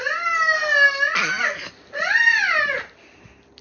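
A child's voice making two long, high-pitched wordless calls: the first drawn out for nearly two seconds, the second shorter, rising and then falling in pitch.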